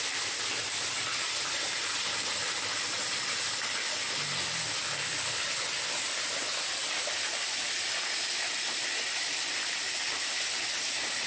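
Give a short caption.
Steady high-pitched hiss of night-time tropical forest ambience, unbroken and even throughout, with a few faint steady high tones in it.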